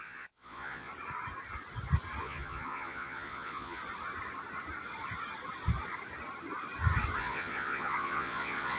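Outdoor field ambience: a steady, high-pitched insect drone over a soft hiss, with a few dull low thumps. The sound cuts out for a moment about half a second in.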